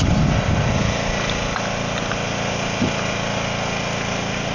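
A pressure washer's small engine running steadily, a constant drone. Wind buffets the microphone in the first second, and there is one sharp click a little under two seconds in.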